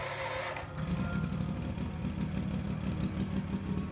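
Scag 52 hydro mower's engine turned over by its electric starter, catching about a second in and then running steadily. The start shows the newly replaced wiring harness works.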